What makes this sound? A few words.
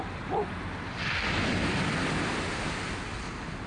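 surf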